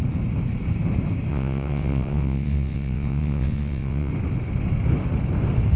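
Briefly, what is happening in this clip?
KTM 500 dirt bike's single-cylinder four-stroke engine running steadily while riding, with wind noise on the microphone.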